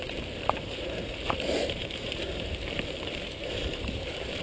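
Mountain bike tyres rolling over a gravel track: a steady gravelly rushing noise, with a few sharp clicks and rattles from the bike.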